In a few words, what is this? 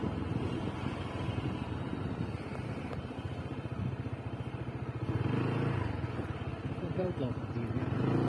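scooter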